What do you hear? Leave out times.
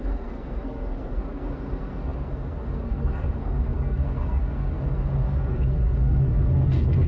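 Atlas V launch roar from its RD-180 main engine and two solid rocket boosters.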